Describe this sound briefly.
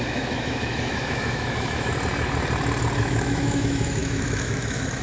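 Class 37 diesel locomotive's English Electric V12 engine and the train's wheels growing steadily louder as the train approaches and passes.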